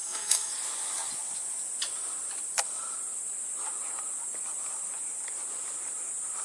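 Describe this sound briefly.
Steady high-pitched drone of an insect chorus.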